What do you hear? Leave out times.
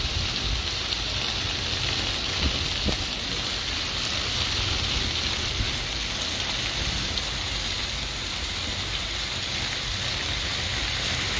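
Heavy rain pouring steadily onto a wet street and pavement during a thunderstorm, a constant hiss with a low rumble underneath.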